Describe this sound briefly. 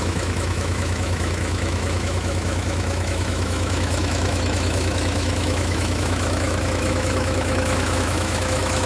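Mitsubishi Fuso Fighter truck's 6D17 straight-six diesel engine idling steadily.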